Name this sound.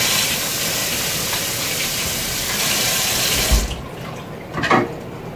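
water tap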